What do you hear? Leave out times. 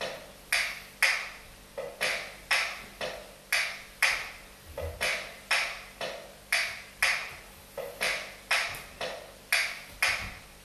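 Bombo legüero drum track playing a slow Argentine zamba rhythm at about 60 beats a minute.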